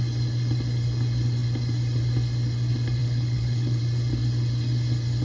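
Aquarium protein skimmer and circulation pump running: a steady low hum with a faint hiss.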